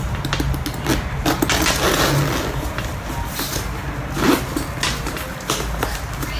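White packing paper rustling and crinkling as it is pulled out of a leather handbag, with scattered light clicks and taps from handling the bag. The rustling is densest about one and a half seconds in.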